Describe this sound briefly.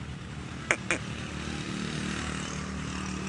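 Steady low engine drone of a motor vehicle. Three short, sharp sounds cut across it, each falling in pitch.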